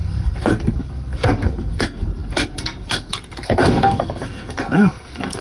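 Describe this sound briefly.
Mallet striking the spine of a Mora knife to baton it through a small log.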